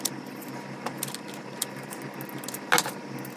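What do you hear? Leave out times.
Scattered clicks, knocks and small rattles of hard plastic parts handled and fitted together as an L21-30 twist-lock plug's wired insert goes into its housing and the plug is closed up.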